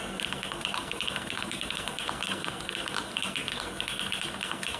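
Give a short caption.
Fast, continuous typing on an Axiom Studios Alais mechanical keyboard fitted with lubed and filmed Cherry MX Black linear switches, 67 g springs and PBT keycaps: rapid keystrokes one after another.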